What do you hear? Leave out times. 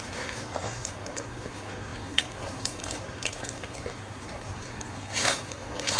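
Close-miked eating.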